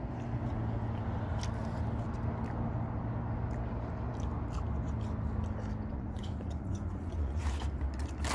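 Chewing and crunching a bite of spicy chicken McNugget, with many small crackly clicks, over a steady low hum. A brief rushing noise about eight seconds in.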